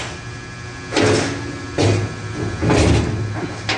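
Metal-on-metal knocks on the steel door hinge of an electrical panel board enclosure, a hinge pin being driven with a hand tool: five sharp taps about a second apart, the loudest about three seconds in, each with a short ring.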